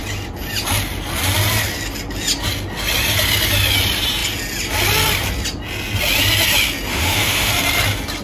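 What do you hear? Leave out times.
Small electric drive motor and gearbox of a homemade RC model tractor whirring as the tractor drives and turns. It runs in several spells broken by brief pauses, and its pitch rises and falls a little.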